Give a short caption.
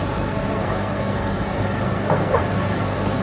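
Dark-browned onions with a little water and ginger-garlic paste bubbling and sizzling in the pot, a steady hiss.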